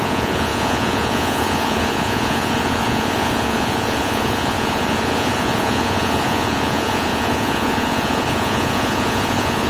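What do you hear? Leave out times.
Self-loading concrete mixer truck's diesel engine running steadily to turn the drum as it discharges concrete down the chute, a constant hum with no change in speed.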